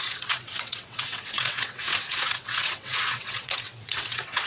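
Paper rustling and crinkling as hands align and fold a decorated paper packet, a run of short swishes with small scrapes and clicks.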